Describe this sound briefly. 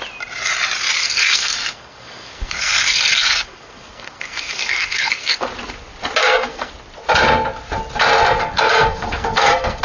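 Hand work on a stone wall.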